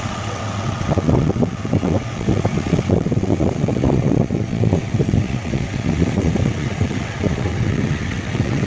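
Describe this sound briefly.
A rough outdoor rumbling noise.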